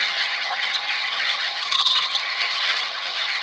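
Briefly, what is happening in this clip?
Steady rain falling, a continuous hiss with fine patter.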